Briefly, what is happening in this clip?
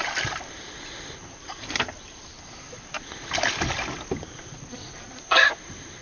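Caught fish being tossed back over the side of a small aluminium boat into the river.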